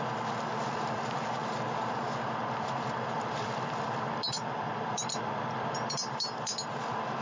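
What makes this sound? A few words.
airbrush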